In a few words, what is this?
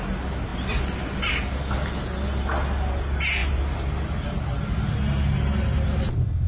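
crow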